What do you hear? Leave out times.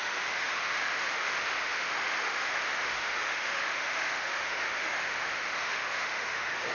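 Audience applauding, many people clapping together at a steady level.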